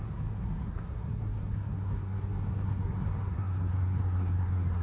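Twin-turbo Chevrolet Silverado running on its new 3-inch exhaust, heard as a steady low drone from inside the cab while driving. It grows a little louder over the last couple of seconds.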